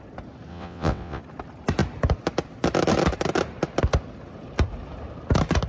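Aerial fireworks shells bursting in a string of sharp bangs and crackles. A dense flurry comes about three seconds in and another near the end, with single reports in between.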